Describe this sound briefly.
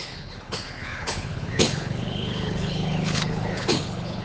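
Street sounds.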